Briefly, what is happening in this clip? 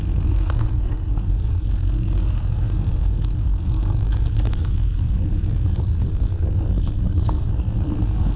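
Wind rumbling on an action camera's microphone at riding speed, with mountain-bike tyres rolling over a gravel track. Scattered clicks and rattles from the bike run through it.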